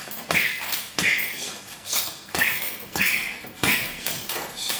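Gloved punches landing on a hanging heavy punching bag: about six sharp thuds, unevenly spaced.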